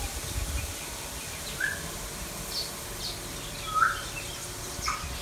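Birds chirping now and then: scattered short calls, each a fraction of a second, the clearest a rising chirp about three and a half seconds in, over a low rumble.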